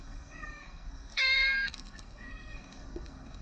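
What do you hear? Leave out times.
Brown tabby-and-white cat meowing.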